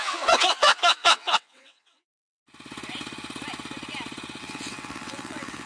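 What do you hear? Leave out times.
Small motorcycle and mini bike engines running, heard in several short stretches.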